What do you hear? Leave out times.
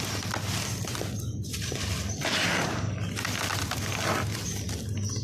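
Moulded clumps of dry red dirt crushed and crumbled by hand, the grains pouring back into a plastic tub: gritty crunching and sifting hiss with sharp crackles, in three bouts with short pauses between.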